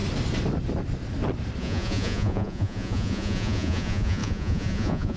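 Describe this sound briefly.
Union Pacific intermodal freight train rolling past at close range, its wheels clicking irregularly over rail joints.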